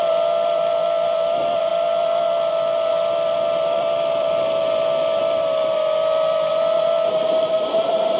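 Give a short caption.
Eachine Tyro 109 FPV quadcopter's brushless motors and propellers whining steadily in fast, low flight, several close tones holding a nearly level pitch. A steady rush of wind over the onboard microphone runs underneath.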